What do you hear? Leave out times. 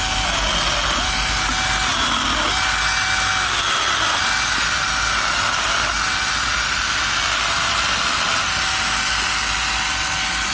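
Low rumble of road traffic.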